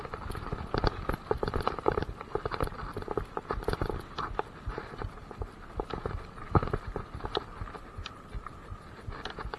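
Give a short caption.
Mountain bike rattling and clattering over a rough dirt trail.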